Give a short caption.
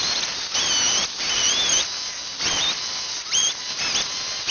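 Chainsaw carving into a fresh pine log, the engine revving up and down again and again in quick high glides.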